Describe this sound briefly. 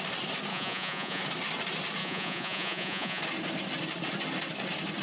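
TP-10 potato peeling and washing machine running: a steady motor hum.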